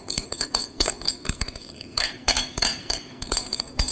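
A utensil scraping and clinking against a glass bowl as marinade is scraped out of it over chicken in a roasting pan: quick, irregular clinks and taps, several a second, with a bright glassy ring.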